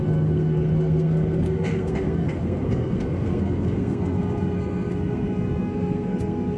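Cabin noise of a Boeing 737-800 taxiing, its CFM56-7B jet engines at taxi idle: a steady rumble with several steady tones and a few faint clicks. A low hum fades out about one and a half seconds in, and a higher steady tone comes in about halfway through.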